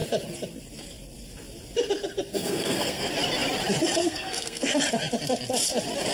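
Studio audience laughing: after a short lull it breaks out about one and a half seconds in and carries on as a sustained wave of many overlapping laughs.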